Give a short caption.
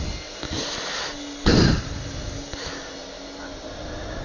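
Handling noise from hands gripping and adjusting a 360 camera on its handlebar mount, rubbing against the microphone.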